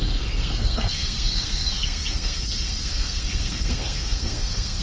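Woodland ambience: small birds calling in short chirps over a steady high insect trill that sets in about a second in, with a low rumble underneath.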